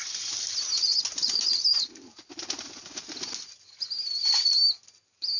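Pigeons flapping their wings in a quick flurry of wing claps lasting about two seconds, with three long, high, thin whistled squeals.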